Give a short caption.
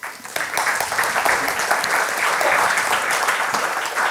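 Audience applauding.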